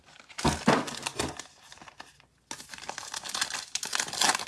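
Foil wrapper of a basketball trading-card pack crinkling and tearing as it is opened by hand. There is a short burst about half a second in, then steady crackling from about halfway.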